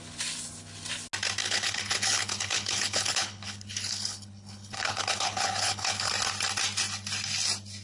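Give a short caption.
Fingers crushing and crumbling dry floral foam: dense crackling crunches in irregular bursts with short pauses. A faint steady low hum runs underneath.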